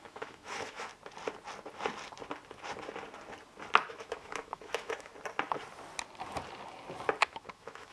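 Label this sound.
plastic cone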